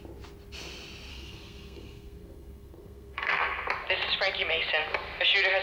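A quiet room with a faint rustle, then about three seconds in a voice starts talking over a handheld two-way radio.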